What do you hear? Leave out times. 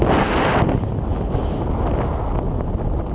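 Wind buffeting the action camera's microphone during a paraglider flight: a loud, steady low rumble that rises and falls a little.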